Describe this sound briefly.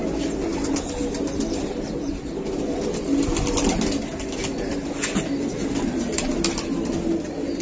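Domestic pigeons cooing steadily, low-pitched, with a few faint clicks.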